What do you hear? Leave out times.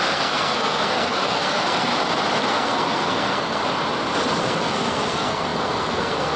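Sea waves washing on a shingle beach with wind buffeting the microphone: a steady rushing noise that swells and eases.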